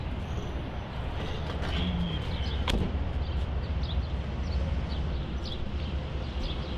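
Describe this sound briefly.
Road and engine noise inside a moving car: a steady low rumble under an even hiss.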